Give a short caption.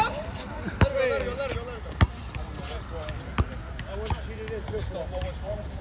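Basketball bouncing on an outdoor asphalt court: a few sharp single thuds.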